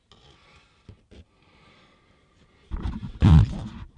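Handling noise: a few faint clicks, then a brief louder rustling scrape with a low rumble about three seconds in, from the hand-held camera moving against the car's headliner and interior trim.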